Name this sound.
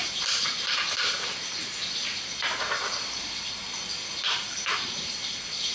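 dishes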